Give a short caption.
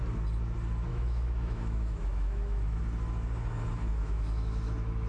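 Diesel engine of a farm loader running loud and close, its speed rising and falling repeatedly for most of the clip before settling back to a steady run.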